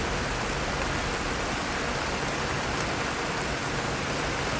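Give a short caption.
Rain falling steadily: a faint, even hiss with no separate drops or knocks standing out.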